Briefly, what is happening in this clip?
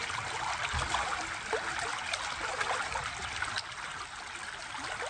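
Creek water spilling over a fallen log into a pool.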